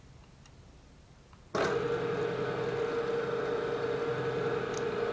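PM-727 benchtop milling machine's spindle switched on about two seconds in, then running with a steady hum, a centre drill in its chuck for spotting a small layout mark in an aluminium disc.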